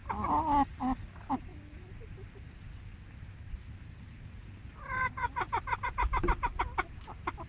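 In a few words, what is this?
chicken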